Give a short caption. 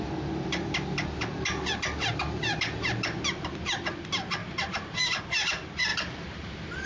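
Caged Alexandrine and Indian ringneck parakeets calling: runs of quick clicking chatter broken by several loud, arching screeches.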